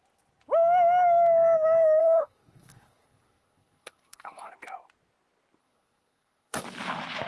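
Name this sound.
gunshot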